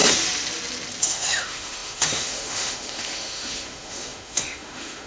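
Egg omelette sizzling in mustard oil in a steel kadai as it is flipped with a steel spatula. A loud burst of sizzle comes just after the start and fades, then the spatula taps and scrapes sharply against the pan a few times.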